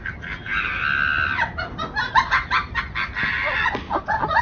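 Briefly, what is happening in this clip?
Chickens clucking and squawking in rapid short calls.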